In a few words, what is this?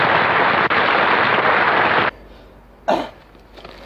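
noise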